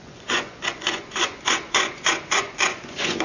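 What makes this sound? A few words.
box cutter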